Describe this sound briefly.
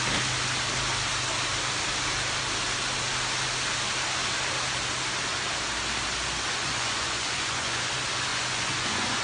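Steady rushing hiss of water churning into an indoor koi pond.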